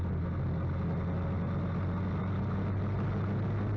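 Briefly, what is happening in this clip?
Benelli TRK 502's parallel-twin engine running on the move, with heavy wind noise on the bike-mounted camera's microphone.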